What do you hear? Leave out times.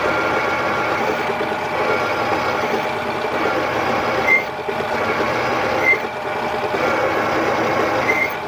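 Mini lathe running with a steady motor-and-gear whine while a boring bar cuts a counterbore in a spinning 6061 aluminium pulley blank.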